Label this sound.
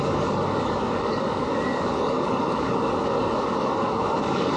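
traffic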